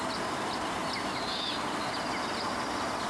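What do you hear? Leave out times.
Steady distant traffic noise with small birds chirping.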